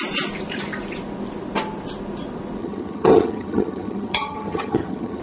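A metal spoon clinking against a steel bowl and a glass blender jar while soaked rice and urad dal are spooned into the jar: about half a dozen separate knocks, the loudest about three seconds in, a couple of them leaving a short metallic ring.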